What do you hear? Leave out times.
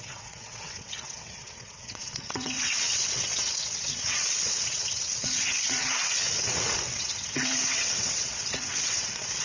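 Onion and chicken sizzling as they fry in butter in a wok over a wood fire.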